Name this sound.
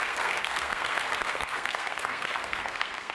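audience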